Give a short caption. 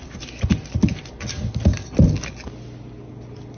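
Spatula folding thick batter in a stainless steel bowl.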